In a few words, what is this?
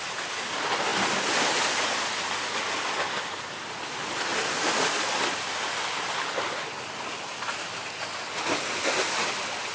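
waves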